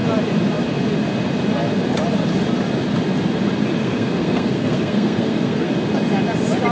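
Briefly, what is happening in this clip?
Steady airliner cabin noise inside an Embraer 170 on approach: the General Electric CF34-8E turbofans and airflow make a constant low rush, with a faint steady high tone above it.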